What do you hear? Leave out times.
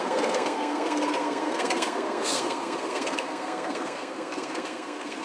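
British Rail Class 24 diesel locomotive's Sulzer six-cylinder engine running loud.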